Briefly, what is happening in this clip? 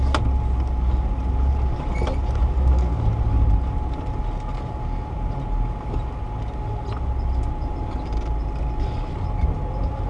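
Off-road 4x4 driving slowly over a rough snowy forest track: a low, steady engine and drivetrain rumble heard from inside the cabin, with a thin steady whine and a few sharp knocks as the vehicle jolts over bumps.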